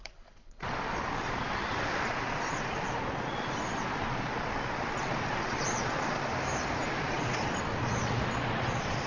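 Steady outdoor background noise, a loud even hiss and rumble, starting abruptly about half a second in, with small birds chirping over it again and again.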